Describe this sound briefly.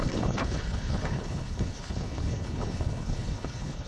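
Wind buffeting the microphone of a camera on a moving motorcycle, with motorcycle engines running underneath.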